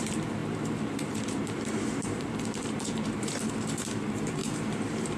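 Hands squeezing a slow-rising foam squishy toy beside its clear plastic bag: faint, scattered light clicks and crinkles of handling, a few near the start and a cluster a little after halfway, over a steady low room hum.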